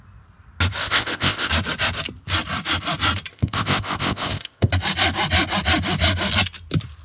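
Hand saw cutting through a thin birch pole in quick back-and-forth strokes, about four a second. The strokes start about half a second in and come in several bouts with short pauses between them.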